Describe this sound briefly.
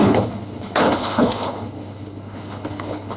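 A metal baking tray clanking as it is pulled out of the oven and handled.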